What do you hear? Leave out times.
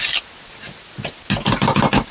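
Wire balloon whisk beating batter in a plastic mixing bowl.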